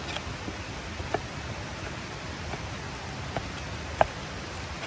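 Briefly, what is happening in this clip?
Cleaver cutting raw chicken on a wooden board.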